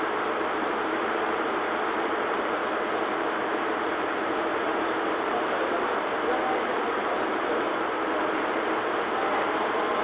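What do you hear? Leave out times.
Steady engine noise from the diesel generator of a JR East HB-E300 diesel-electric hybrid train idling at the platform, an even unbroken hum.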